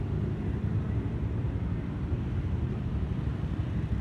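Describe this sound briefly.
Road traffic noise.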